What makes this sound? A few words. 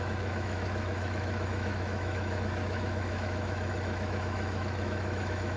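loader engine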